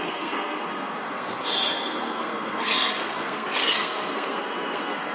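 Alexandrine parakeet giving three loud, harsh calls about a second apart, the first about one and a half seconds in, over a steady background hiss.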